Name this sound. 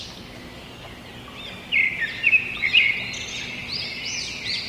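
songbird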